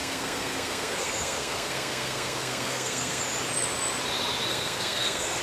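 Water rushing over a rocky waterfall cascade: a steady, even white-water noise. A few faint, short high bird chirps come over it, about a second in and again through the middle.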